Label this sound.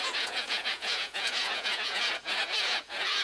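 bird flock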